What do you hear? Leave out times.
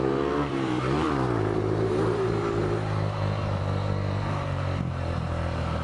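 Motorcycle engine running steadily while riding.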